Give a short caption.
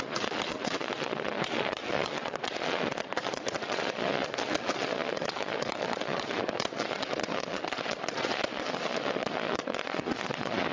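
Many fireworks going off without a break: a dense, continuous run of bangs, pops and crackles.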